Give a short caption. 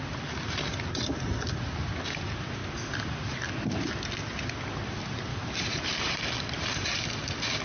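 Dry leaves crackling and rustling as a young long-tailed macaque handles and chews a dry leaf.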